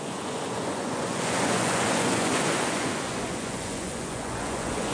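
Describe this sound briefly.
Ocean surf.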